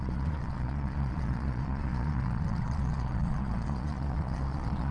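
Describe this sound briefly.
Steady wind rushing and buffeting against the microphone, a low rough rumble with a fainter hiss over it.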